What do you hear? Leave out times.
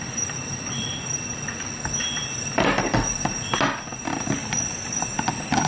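Leatherman Charge multi-tool's can opener being levered through the rim of a tin can.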